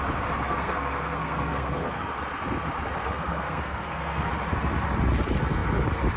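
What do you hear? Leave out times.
Case 4490 tractor's six-cylinder turbocharged diesel engine running steadily at idle.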